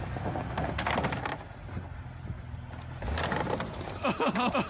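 Jeep engine running low with a scraping clatter as it climbs a concrete barrier on gravel, a dull thump a little after three seconds as it goes over onto its side, then a person laughing hard in quick bursts near the end.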